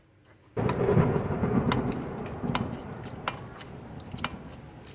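Semolina halwa sizzling in hot ghee as a spoon stirs it, with sharp clicks of the spoon against the metal pan. The sizzle starts abruptly about half a second in, loudest at first, and slowly dies down.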